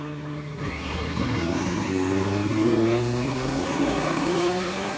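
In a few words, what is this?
car engine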